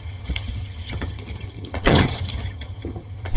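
An old refrigerator's door with a lever latch handle being shut: two loud thuds about a second and a half apart.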